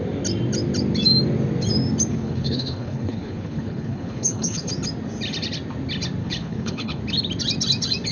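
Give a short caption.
Male red siskin singing in scattered bursts: quick rising chirps and fast twittering trills, with short pauses between phrases.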